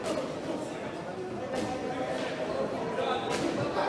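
Indistinct chatter of a crowd in a large, echoing hall, with three sharp smacks, near the start, in the middle and near the end.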